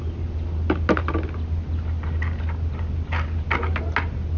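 A few scattered light clicks and knocks over a steady low electrical hum.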